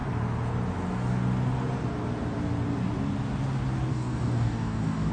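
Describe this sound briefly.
Road traffic from a busy roundabout: vehicle engines run with a low hum that rises and falls in pitch as they slow and pull away.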